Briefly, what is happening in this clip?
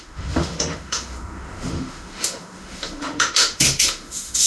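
Light clicks and taps of handling at a bicycle tyre's valve.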